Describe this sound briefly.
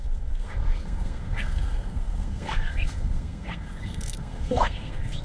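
Wind rumbling on the microphone.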